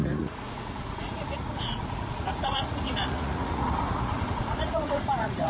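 Steady low rumble of roadside traffic, with short snatches of people talking.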